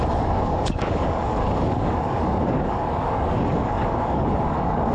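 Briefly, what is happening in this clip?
Steady tyre and road rumble of a car driving over rough pavement, heard close to the wheel with wind buffeting the microphone.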